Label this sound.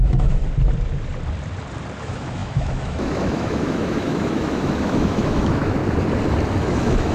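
rapids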